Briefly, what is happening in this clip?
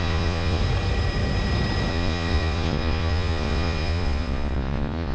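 Cabin noise of a tour helicopter flying with its doors off: the rotor and engine run steadily under heavy wind rushing past the open doorway, with a few steady high whines.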